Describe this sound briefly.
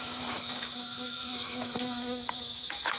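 Steady high drone of forest insects, with a low buzzing insect hum that comes and goes and a few sharp clicks.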